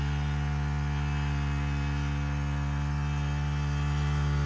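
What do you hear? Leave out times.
Honda GX31 four-stroke brush cutter engine running at high throttle.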